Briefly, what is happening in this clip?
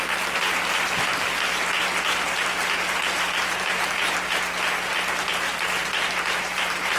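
Audience applauding.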